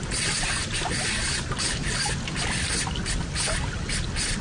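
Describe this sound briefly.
Spring water running from a fountain spout into a plastic water bottle as it is filled, a steady trickle with small irregular splashes.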